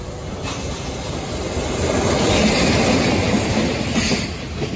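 Freight train passing close by: an EF66 electric locomotive hauling Koki container wagons, wheels running on the rails in a loud rumble that builds over the first two seconds and then holds, with a few sharp knocks near the end.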